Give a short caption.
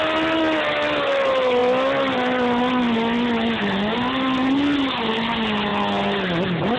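Suzuki GSX-R 750 SRAD's inline-four engine held at high revs during a burnout, its rear tyre spinning and squealing on the road.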